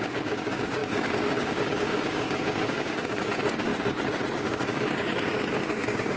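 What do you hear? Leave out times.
Small car and motorcycle engines running loudly inside a wooden well-of-death drum.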